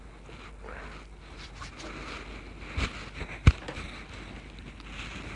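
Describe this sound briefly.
Soft rustling of hair and clothing rubbing on a clip-on collar microphone as fingers are run through long curled hair.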